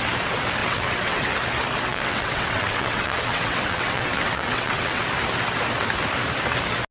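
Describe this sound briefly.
Steady rainfall, an even hiss of rain with no thunder.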